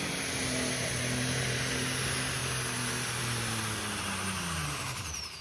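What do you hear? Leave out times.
Turbocharged diesel pulling-tractor engine running hard.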